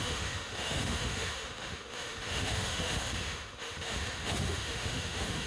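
Electric drill running with its bit boring into the rivet post of a diecast toy car's base, metal grinding against metal. The motor's whine rises and falls several times.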